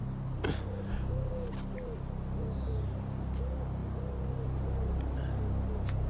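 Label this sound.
lighter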